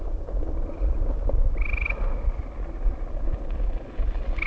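A frog calling twice: a short, high trill about every three seconds, over a low rumble.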